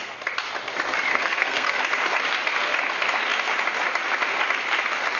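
Audience applauding: a few separate claps at first, building within about a second into steady, sustained applause.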